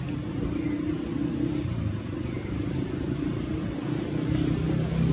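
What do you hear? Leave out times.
A steady low mechanical drone.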